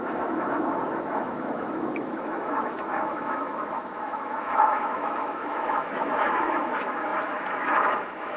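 Distant BAE Hawk T1 jets passing high overhead: a steady jet engine sound with a brief swell about four and a half seconds in.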